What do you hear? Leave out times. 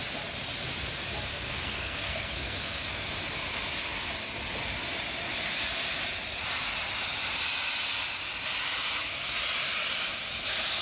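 Steam locomotive venting steam with a loud, continuous hiss that swells and eases in uneven waves.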